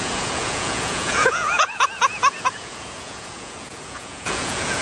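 Steady rush of whitewater pouring out of a large steel culvert pipe. About one and a half seconds in, the rushing drops away and a quick run of about six high, arching chirps sounds; the rushing returns near the end.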